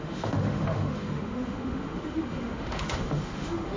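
A single dull thump about half a second in, the loudest sound here, over steady hall room noise, with a couple of light clicks near the end.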